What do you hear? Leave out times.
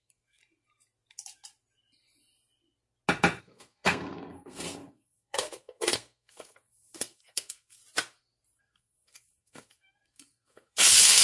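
Scattered light clicks and knocks.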